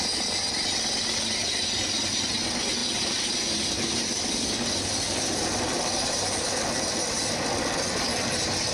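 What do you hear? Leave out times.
NS Plan U diesel-electric multiple unit rolling past, its wheels and bogies rattling on the track, with a steady high-pitched tone over the noise.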